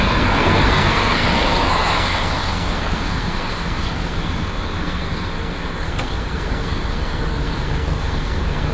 Sec., Danjin Rd., Tamsui Dist., New Taipei City - Traffic Sound
Traffic Sound, In front of the convenience store, Aircraft flying through
New Taipei City, Taiwan, 16 April 2016, ~06:00